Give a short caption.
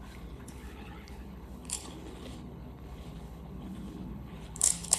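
Close-up eating sounds: a crisp puri shell being bitten and chewed.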